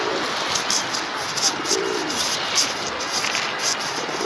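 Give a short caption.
Feral pigeons cooing.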